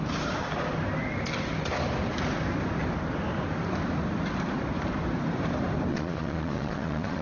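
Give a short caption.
Skateboard wheels rolling on concrete, with several sharp clacks of the board and trucks hitting the ground and coping.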